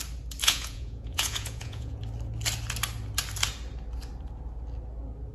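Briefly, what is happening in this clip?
Qiyi MS pyraminx being turned fast in a speedsolve.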